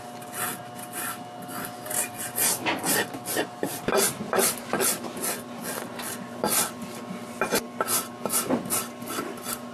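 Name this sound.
rasp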